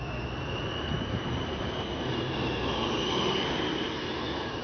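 A transit bus's diesel engine running as the bus pulls away and passes close by, with a high whine over it. The whine rises slightly in pitch and everything grows loudest about three and a half seconds in.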